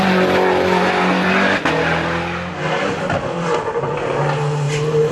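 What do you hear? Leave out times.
Ford Fiesta WRC rally car's 1.6-litre turbocharged four-cylinder engine revving hard through the bends. Its pitch rises and falls with gear changes, and a few sharp cracks cut through.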